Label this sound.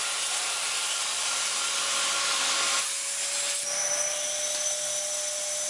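vacuum cleaner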